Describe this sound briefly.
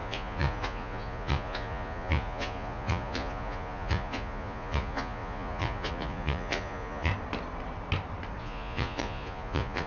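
A soccer ball being juggled.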